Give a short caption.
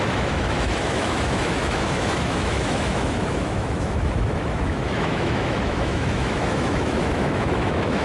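Ocean surf breaking over rocks and washing up a sandy beach.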